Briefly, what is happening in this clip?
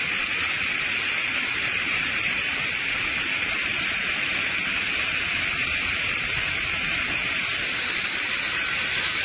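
Electric multiple-blade rip saw running steadily as it cuts a round log into timbers: an even, hiss-like sawing noise.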